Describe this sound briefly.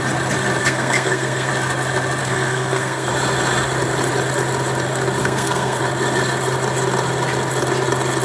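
Manual metal lathe running steadily while a boring tool cuts inside the bore of the spinning metal workpiece: a constant motor hum under a continuous cutting noise, with a few faint clicks.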